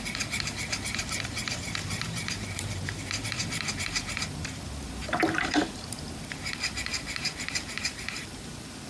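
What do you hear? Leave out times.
Paintbrush scrubbing on a watercolour paint pan to load it with paint: soft, fast scratching in two spells.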